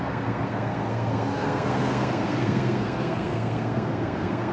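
Aerial ladder fire truck's engine running steadily at idle, a continuous low hum with outdoor noise over it.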